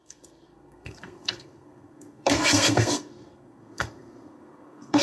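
Handling noise: a few small clicks and two louder rubbing scrapes, one about two and a half seconds in and one near the end.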